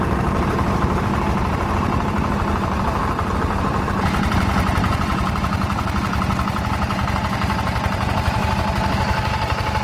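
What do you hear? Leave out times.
Yanmar TF85 single-cylinder diesel engine on a two-wheel hand tractor, running steadily while the tractor works and levels a flooded rice paddy.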